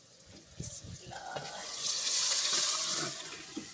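Boiled tinda and chana dal, with their cooking water, poured from a steel pan into a hot curry pot over a wood fire: a rush of splashing and hissing that builds about a second in and lasts about two seconds.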